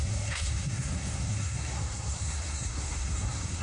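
Steady low outdoor rumble with two faint clicks about half a second apart near the start.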